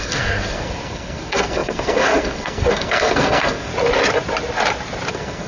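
A foldable metal stove windscreen being unfolded and set up around a camp stove: light clicks and short rustles of the panels, coming in scattered bursts.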